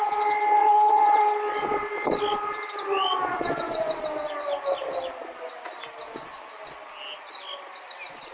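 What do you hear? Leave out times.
Civil-defence siren sounding a test alarm.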